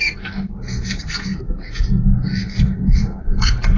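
Short, squeaky strokes of writing on a board, scattered through the pause, over a low steady hum.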